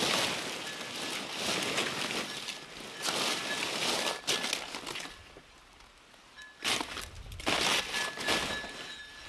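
A long knife chopping and cutting through banana plant stalks and leaves, with crunching and leaf rustling in repeated bursts and a short lull a little past the middle.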